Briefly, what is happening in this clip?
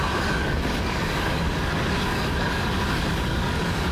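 Union Pacific coal train's coal cars rolling past close by, a steady, continuous rumble and rattle of steel wheels on the rails.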